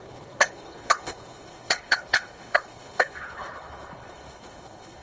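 Wild turkey calls: seven sharp, loud clucks at uneven spacing, followed at once by a fainter rattling gobble from the tom.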